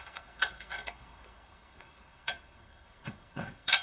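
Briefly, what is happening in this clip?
Scattered light metal clinks, taps and rustling from handling a ceiling fan's metal mounting canopy and its wiring at the ceiling box, with several sharp clicks.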